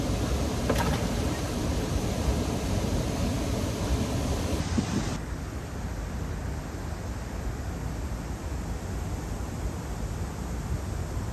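Steady rushing noise of wind and river water. About five seconds in it drops to a softer hiss.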